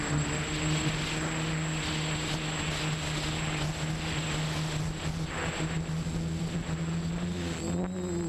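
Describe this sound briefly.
OFM Seeker 450 quadcopter's electric motors and propellers running with a steady hum, heard from the camera on board.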